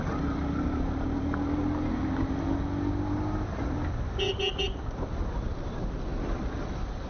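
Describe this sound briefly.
Motorcycle ride through traffic.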